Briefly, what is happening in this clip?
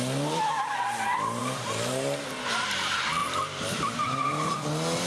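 Car engine revving hard and dropping back again and again as it is driven flat out through tight turns, with tyre squeal several times along the way.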